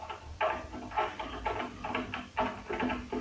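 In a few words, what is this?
drill press handle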